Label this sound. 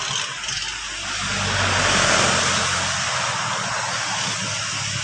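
vehicle engine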